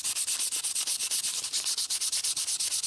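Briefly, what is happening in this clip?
Sandpaper rubbed by hand over a new wooden sickle handle: a steady scratchy hiss of quick back-and-forth strokes, broken by three or four short pauses.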